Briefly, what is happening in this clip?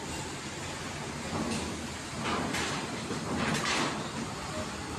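Trucks rolling off a ferry over its steel loading ramp. Their wheels bang and rattle across the ramp plates in about ten irregular metallic clanks.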